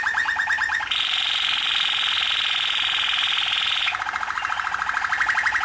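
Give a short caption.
Canary singing rapid trills.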